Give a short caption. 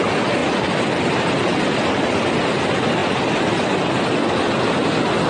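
Steady rushing of river water pouring over a small cascade and through a rocky limestone bed, with no change in level.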